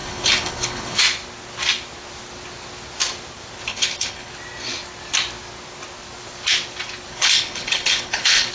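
Scattered sharp clicks and knocks of a Byrna TCR compact rifle being handled while its CO2 housing in the left rail is worked; the loudest click comes near the end.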